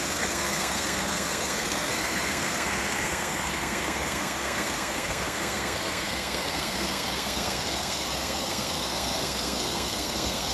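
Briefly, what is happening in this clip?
Small creek flowing: a steady rush of running water.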